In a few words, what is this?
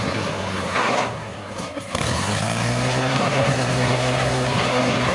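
diesel engine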